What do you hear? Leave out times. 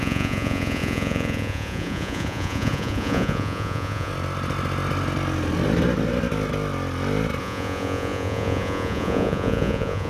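Enduro dirt bike engines revving up and down under load on steep rocky climbs. The revs swing in repeated waves, quicker and deeper in the later part.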